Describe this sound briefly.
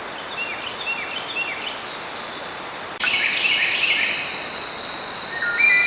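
Wild songbirds singing.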